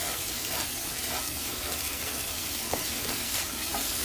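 Thick onion-tomato masala paste sizzling steadily in oil in a nonstick pan as a wooden spatula stirs it, with a few faint scrapes. The masala is in the last stage of bhuna frying, cooked down until nearly dry.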